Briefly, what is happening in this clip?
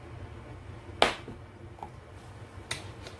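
Metal spoons stirring batter in a stainless steel mixing bowl: a few light clinks of spoon against bowl.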